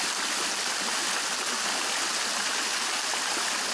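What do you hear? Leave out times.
Henri Studio three-tier Renaissance fountain running: water spills over the edges of its bowls and falls into the basin below, making a steady splashing and trickling.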